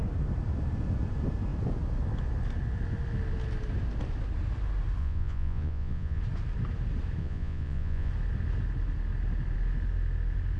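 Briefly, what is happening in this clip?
Car driving at steady speed: low road rumble with wind noise on the microphone.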